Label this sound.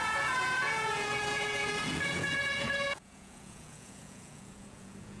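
bus horn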